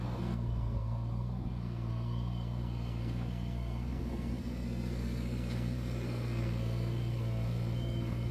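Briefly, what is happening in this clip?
JCB 3DX backhoe loader's 49 hp diesel engine running steadily, with a constant low engine tone.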